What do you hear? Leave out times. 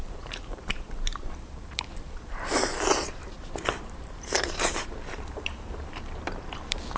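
A person biting and chewing fatty braised pork belly.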